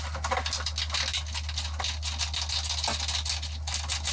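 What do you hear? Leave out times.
Hand ratchet clicking in quick, irregular runs while strut tower brace nuts are turned down, with small metal-on-metal clinks of the tool, over a steady low hum.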